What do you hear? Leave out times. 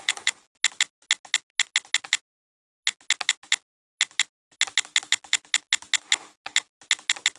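Computer-keyboard typing.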